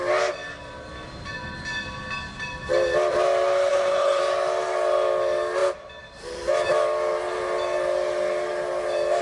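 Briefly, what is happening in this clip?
A long Union Pacific passenger train running past on the rails.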